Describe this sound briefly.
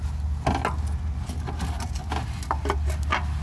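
K&N HP-2005 oil filter being fitted and spun onto the engine's filter mount by a gloved hand: scattered clicks and rubbing.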